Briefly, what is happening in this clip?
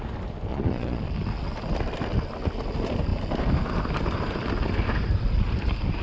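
Wind buffeting the microphone over the rolling of a mountain bike's Schwalbe Hans Dampf tyres on a rocky dirt descent, with frequent rattles and knocks as the bike goes over rocks and roots.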